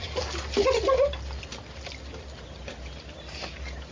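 A short pitched vocal sound from a person about half a second in, an "mm"-like noise of eating, over scattered small clicks and rustles of hands handling food at the table.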